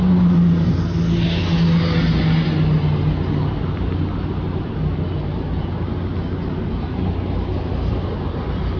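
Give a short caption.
Car engines running in street traffic.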